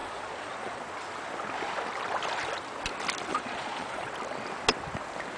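River water rushing and splashing along an inflatable boat moving downstream, a steady hiss, with a few short sharp knocks, the loudest near the end.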